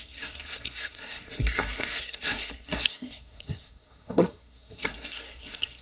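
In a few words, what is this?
sink sprayer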